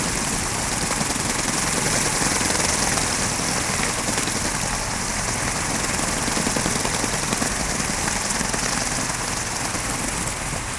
Fluttering Fountain, Houston, Texas - Fluttering Fountain @ Houston Museum of Natural Science
Water spilling off of a rounded, grooved edge - influenced by gusts of wind. People talking, airplane, moderate traffic noise.
Tascam DR100 MK2 internal uni mics
Texas, United States of America, 5 March 2013